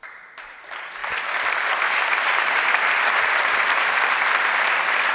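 Audience applauding: a few scattered claps at first, swelling into full, steady applause about a second in.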